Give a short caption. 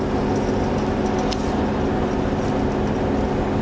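Steady drone of a vehicle's engine and road noise, heard from inside the moving vehicle.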